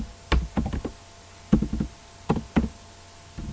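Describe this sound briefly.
Keystrokes on a computer keyboard, typed slowly in small uneven clusters with pauses between them, each key a short dull knock.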